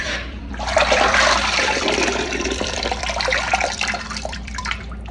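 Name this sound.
dripping liquid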